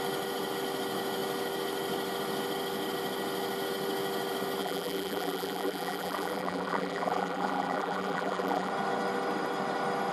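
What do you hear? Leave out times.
Metal lathe running steadily, its motor and gearing holding several steady tones, as a turning tool cuts down a cast scrap bar and throws off chips.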